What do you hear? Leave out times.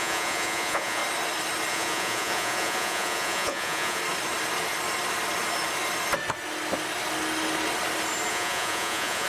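Portable benchtop table saw running at full speed with its blade raised high, a loud, steady motor and blade whine.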